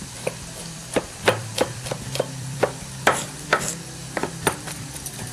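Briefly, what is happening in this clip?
Chef's knife rough-chopping garlic on a wooden cutting board.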